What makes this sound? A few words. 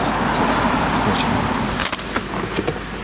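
car door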